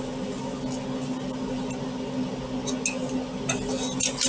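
Light clicks and taps from handling a tower CPU cooler's plastic fan and parts, with a few sharp clicks in the last second or so, over a steady low hum.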